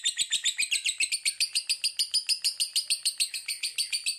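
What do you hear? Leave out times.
Lovebird's long ngekek.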